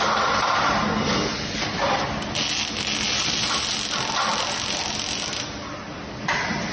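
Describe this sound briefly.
Robotic MIG welding arc crackling steadily in separate weld runs.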